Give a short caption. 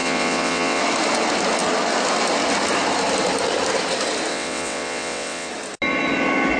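Lionel GP30 O-gauge model diesel locomotive pulling passenger cars on three-rail track, its wheels rolling on the rails as it runs.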